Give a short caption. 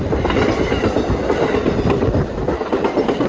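Amtrak passenger train passing at speed.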